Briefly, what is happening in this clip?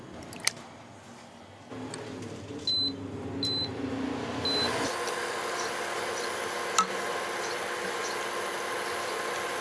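A pot of water heats and boils on an electric hob, bubbling over a steady hum.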